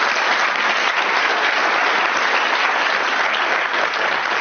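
Audience applauding steadily, many hands clapping together in a small auditorium.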